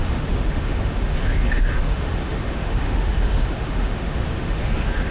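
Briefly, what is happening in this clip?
Muffled low rumble and hiss picked up through a GoPro's sealed waterproof housing.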